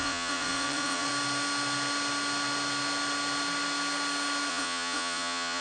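Handheld heat gun running steadily: an even rush of blown air with a motor hum and whine that hold one pitch.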